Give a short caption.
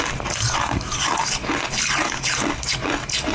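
Close-up crunching and biting of frozen milk ice.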